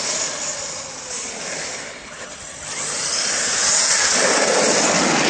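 HPI Savage Flux XL electric RC monster truck running at speed on a wet road: the high whine of its brushless motor and drivetrain with tyre hiss fades as the truck runs away, then swells again as it drives back close, loudest about four to five seconds in.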